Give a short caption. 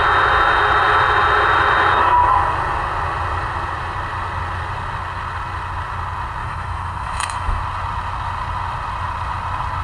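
Sound decoder of a Roco H0 Vectron (BR 193) model electric locomotive, heard through its small onboard speaker, playing the standstill operating sound.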